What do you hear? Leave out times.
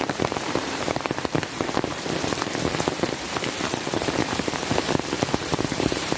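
Heavy rain falling steadily, a dense, even hiss of countless drops with no thunder.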